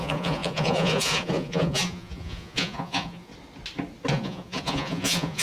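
Screws being backed out of a steel breaker-panel cover with a screwdriver: scattered light metallic clicks and scrapes.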